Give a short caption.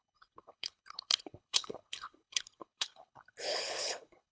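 Close-miked chewing of pork and rice: many short, wet mouth clicks and smacks.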